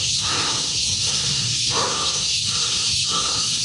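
A steady high-pitched insect drone fills the forest. Close to the microphone, a person breathes hard and rhythmically, about one breath every three-quarters of a second, worn out from climbing the steps.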